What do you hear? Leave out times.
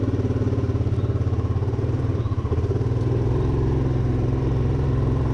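Four-wheeler (ATV) engine running steadily at low speed, its pitch rising and falling a little as the throttle changes.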